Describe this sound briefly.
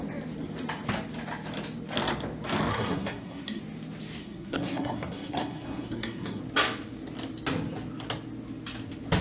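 Scattered clicks, knocks and rattles of a screwdriver and the plastic cabinet parts of an LG top-load washing machine as it is taken apart, over a steady low hum.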